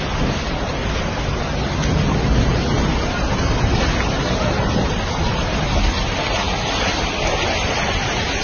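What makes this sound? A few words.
floodwater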